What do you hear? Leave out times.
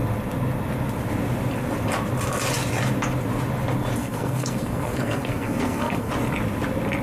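Crisp toasted sandwich crusts being torn open by hand: soft crackling and crunching of the toasted bread, with a few sharper cracks scattered through.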